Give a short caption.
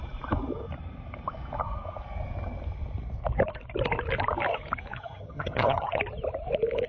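Bottlenose dolphins heard underwater: trains of clicks and buzzing pulses, with a couple of brief high whistles, over a steady low rumble of water noise.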